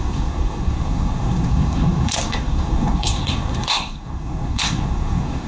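Cooked snow crab legs being snapped and cracked apart by hand, their shells cracking cleanly. About five sharp cracks come in quick succession from two to four and a half seconds in, the loudest about three and a half seconds in.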